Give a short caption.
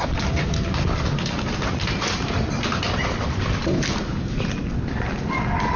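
Footsteps on concrete and the knocks of a handheld camera being carried along, irregular sharp clicks over a low, steady rumble.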